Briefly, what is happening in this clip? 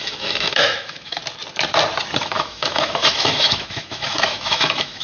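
Cardboard box being opened by hand and its insert pulled out: rustling and scraping of cardboard, with a few sharp knocks.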